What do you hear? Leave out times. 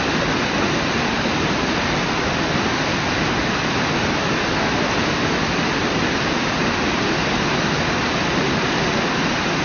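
Brooks River whitewater rushing over rocks at the falls, a steady, even roar that never changes.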